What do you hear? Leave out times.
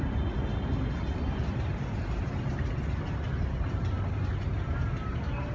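A steady low rumble of outdoor background noise holds at an even level throughout.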